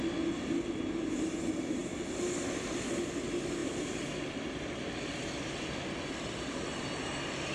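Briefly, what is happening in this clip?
Boeing 787-9 airliner's twin turbofan engines at taxi power.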